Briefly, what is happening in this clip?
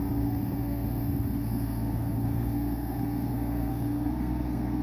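Hitachi ZX16 mini excavator's diesel engine running steadily while the machine slews its boom from side to side.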